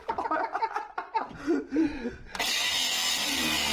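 Angle grinder with a cut-off disc starting to cut into a steel leaf-spring shackle bolt about two and a half seconds in: a steady, harsh grinding hiss with a low motor hum under it.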